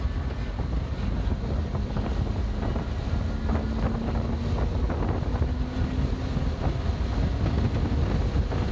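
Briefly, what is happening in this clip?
2020 BMW M2 Competition's twin-turbo straight-six being driven hard on track, its pitch rising several times as it accelerates, under a heavy, steady rumble of road and wind noise.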